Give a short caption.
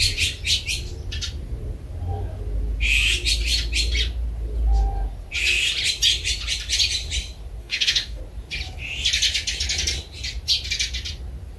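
Small songbirds chirping and calling, with several runs of rapid repeated notes.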